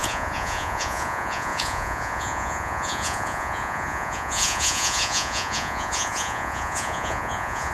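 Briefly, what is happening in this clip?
Small birds chirping and calling around a backyard feeder in quick clusters of short, high notes, over a steady background hiss.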